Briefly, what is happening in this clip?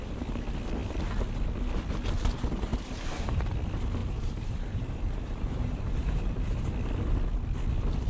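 Mountain bike riding down a wet dirt trail: wind buffeting the camera microphone with a steady low rumble, tyres rolling over mud, and scattered clicks and rattles from the bike over bumps.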